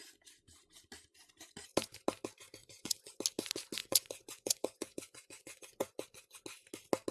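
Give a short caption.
Kinetic sand crunching and crackling as it is pressed and cut with metal tools: fine crackles first.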